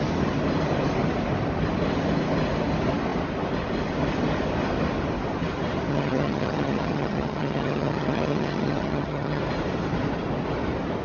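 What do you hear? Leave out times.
JR West 205 series 1000 electric commuter train running on the line with a steady rumble.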